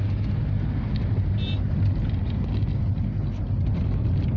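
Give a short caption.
Steady low engine and road rumble heard from inside a moving vehicle's cabin.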